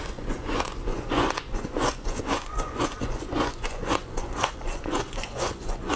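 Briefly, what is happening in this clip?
Close-up crunching and chewing of white chunks coated in green powder, with dense crisp crackles throughout.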